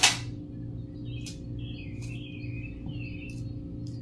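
Copper pennies clinking as they are handled, with a sharp clatter just after the start and a few lighter clicks later. Birds chirp faintly throughout, over a steady low hum.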